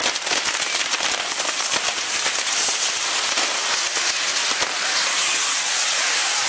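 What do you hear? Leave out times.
A fireworks castillo going off.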